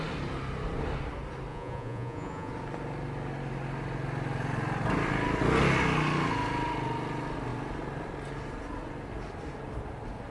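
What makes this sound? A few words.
scooter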